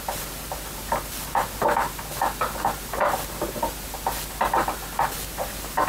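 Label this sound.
screw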